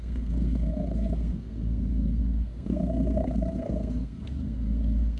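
British Shorthair mother cat purring steadily while her newborn kittens nurse, a low rumble that swells and fades with each breath.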